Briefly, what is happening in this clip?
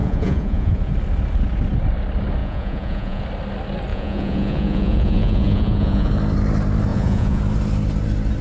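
Steady engine and road rumble from a motor vehicle travelling along a paved highway.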